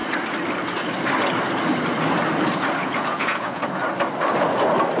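A 1913 North British Locomotive Company saddle tank steam engine shunting wagons: steam hiss and exhaust with the clanks and knocks of the rolling stock. The knocks come thicker in the second half.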